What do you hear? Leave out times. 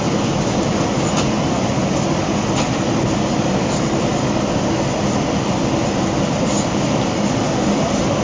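Steady cabin noise inside a Boeing 787-9 airliner on its approach: the rush of air past the fuselage and the drone of the turbofan engines, with a few light ticks from the cabin.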